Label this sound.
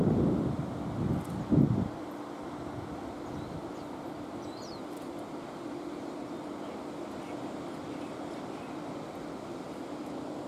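wind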